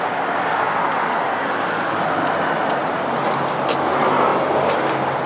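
Steady outdoor background noise, like distant traffic, with a faint low hum and a couple of faint clicks.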